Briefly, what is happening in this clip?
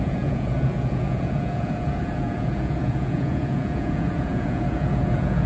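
Steady low electrical hum of a powered-up Mazak Nexus 510C vertical machining center idling, with a fan-like hiss and a few faint steady whines above it.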